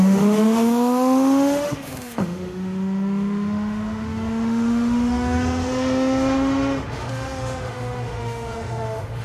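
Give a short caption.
Modified hillclimb race cars, several in turn, accelerating hard up a winding road, their engine revs climbing and dropping through gear changes and lifts for the bends.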